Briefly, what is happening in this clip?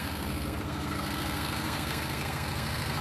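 Diesel engine of a brick-making machine running steadily with an even, rhythmic pulse.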